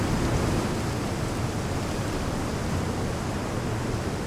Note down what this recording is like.
Sur le chemin du phare de Ploumanac'h, début de la nuit, beaucoup de vent dans les arbres, toute les branchent bougent. On the lighthouse path, after sunset, a lot of wind on the trees makes branchs movent. /Oktava mk012 ORTF & SD mixpre & Zoom h4n